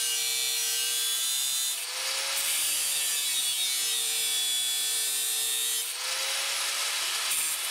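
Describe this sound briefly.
Angle grinder with a thin cut-off wheel making a run of short cuts into the rim of a domed steel disc. The motor's whine drops each time the wheel bites into the steel and climbs back between cuts, over and over.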